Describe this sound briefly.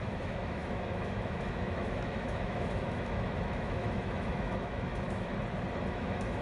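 A steady mechanical rumble with a rushing noise and a faint hum, unchanging throughout.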